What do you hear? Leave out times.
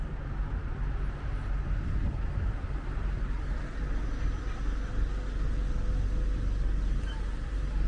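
Steady road traffic on a busy street.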